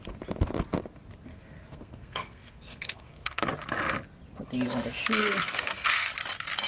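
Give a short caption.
Freshly roasted coffee beans poured from a metal pan into a plastic bowl, rattling in several pours, with clinks and knocks of the metal pan throughout.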